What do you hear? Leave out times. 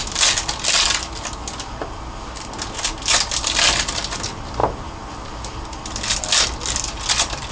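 Foil wrappers of Panini Contenders football card packs being torn open by hand, one pack after another.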